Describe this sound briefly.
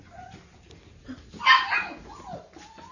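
Mini goldendoodle puppies yipping and whimpering.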